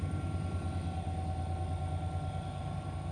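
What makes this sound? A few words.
diesel locomotive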